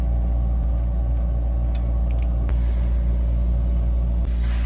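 Steady low machine hum with several steady tones, and a few light clicks about two to three seconds in.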